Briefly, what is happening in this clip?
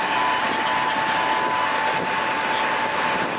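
Steady running hum of idling engines or equipment, carrying a constant high-pitched whine.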